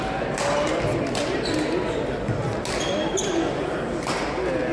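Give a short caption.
Badminton rally in a gymnasium: repeated sharp racket strikes on the shuttlecock and sneakers squeaking on the hardwood floor, over indistinct voices echoing in the hall.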